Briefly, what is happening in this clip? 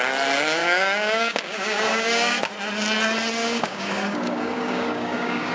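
Hyundai i20 WRC rally car's 1.6-litre turbocharged four-cylinder engine at racing speed on a circuit. It revs up hard through the gears again and again, the pitch climbing in each gear and dropping back at the shifts and on braking into corners.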